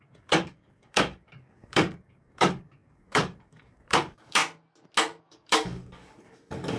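Pumpkin 50170 electric nail gun firing 32 mm nails into 19 mm plywood: about ten sharp shots in a row, a little under one a second. A softer, drawn-out sound follows near the end.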